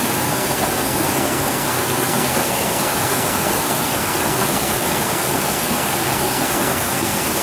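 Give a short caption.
Small mountain stream spilling over a low rocky cascade into a pool: a steady rush and babble of flowing water.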